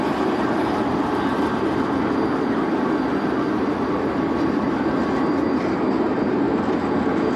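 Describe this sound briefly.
Pakistan Railways diesel locomotive engine running steadily at close range during coupling to the coaches.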